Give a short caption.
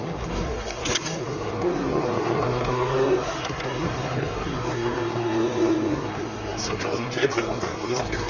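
Mercedes-Benz CLS 63 AMG's V8 heard from inside the cabin, pulling hard with its note rising.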